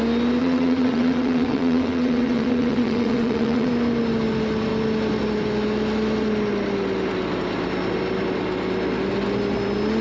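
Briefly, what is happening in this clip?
New Holland tractor's diesel engine working hard as it pulls a cultivator deep through the soil, heard close to the exhaust stack.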